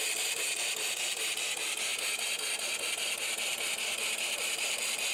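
Homemade single-cylinder horizontal mill (box bed) steam engine running steadily under steam, its exhaust pipe puffing fast, even beats with a hiss of escaping steam.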